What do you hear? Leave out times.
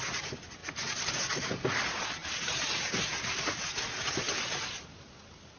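A paintbrush working finish onto a wooden board in short, scratchy strokes.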